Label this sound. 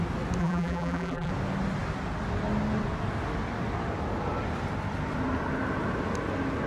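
turboprop aircraft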